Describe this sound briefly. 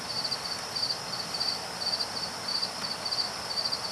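Cricket chirping steadily.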